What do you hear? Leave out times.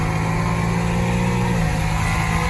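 Ford Mustang GT's 5.0 V8 under hard acceleration, heard from inside the cabin.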